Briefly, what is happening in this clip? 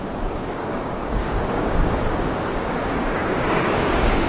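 Ocean surf: waves breaking and washing up the shore.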